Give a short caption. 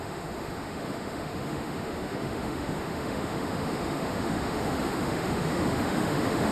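Rushing white water of a rocky mountain stream, a steady roar that grows gradually louder.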